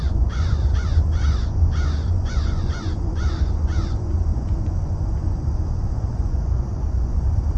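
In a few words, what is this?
crow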